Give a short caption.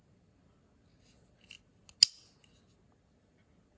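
Spyderco Urban slipjoint folding knife with a damasteel blade being worked by hand.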